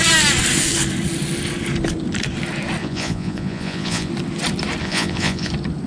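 Baitcasting reel on a cast and retrieve: a brief falling whir as the spool pays out line, then the soft clicking and rattle of the reel being cranked. One sharp click stands out about two and a half seconds in.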